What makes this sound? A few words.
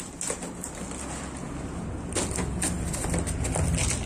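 plastic packaging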